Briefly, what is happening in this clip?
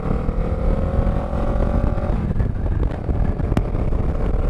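Honda Rebel 500's parallel-twin engine pulling away under acceleration.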